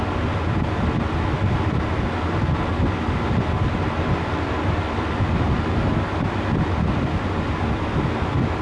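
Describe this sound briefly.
1978 Hitachi Buil-Ace P rope-traction elevator car travelling upward: a steady low rumble of the ride.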